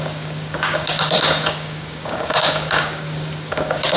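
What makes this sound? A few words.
torque wrench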